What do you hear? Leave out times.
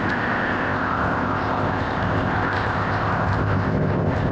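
Octane booster additive pouring out of an upturned metal can through a plastic funnel into a car's fuel filler, over a steady low engine-like hum and rumble.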